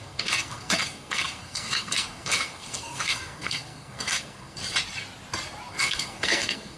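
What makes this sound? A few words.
hoe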